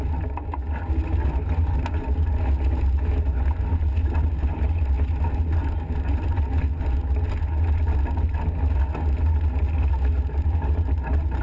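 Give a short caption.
Strong wind buffeting the microphone of a camera mounted on a Nacra 5.8 catamaran sailing fast, a loud steady rumble, with water rushing along the hull beneath it.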